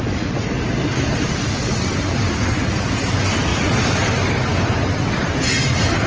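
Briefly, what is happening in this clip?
Double-stack intermodal container train rolling past: a steady rumble of steel wheels on rail, with several brief, higher-pitched bursts of wheel noise.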